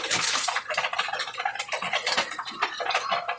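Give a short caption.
Pigeons pecking at feed: a dense, irregular run of quick beak clicks and taps.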